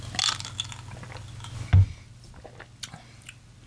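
A person sipping a cocktail from a glass: a short slurp about half a second in, then a single sharp thump just before two seconds, followed by faint mouth sounds.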